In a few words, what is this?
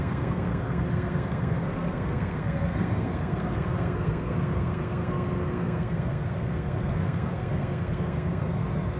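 ambient noise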